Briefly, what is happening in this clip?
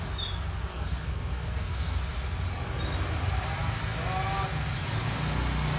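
Steady low background rumble.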